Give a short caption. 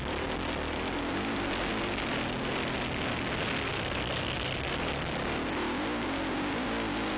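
Motocross bike engine heard from on board during a race, loud and unbroken, its pitch rising and falling as the rider opens and rolls off the throttle through turns and straights.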